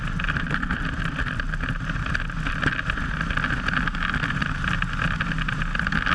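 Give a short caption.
Steady, loud noise of a bobsleigh running down an ice track at speed: steel runners on the ice and air rushing past the sled.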